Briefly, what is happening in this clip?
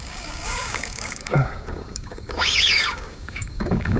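A hooked fish being fought from a plastic kayak: a spinning reel being wound against the pull, with water and handling knocks on the hull.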